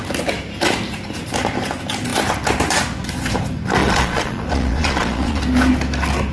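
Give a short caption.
Plastic packaging being handled and unwrapped, crinkling and rustling in irregular spells, with a few sharp clicks and knocks.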